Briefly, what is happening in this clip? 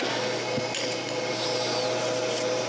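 Wood lathe running with a steady hum while a drill bit held in a tailstock chuck is fed into a pen blank, with a scatter of sharp clicks and ticks.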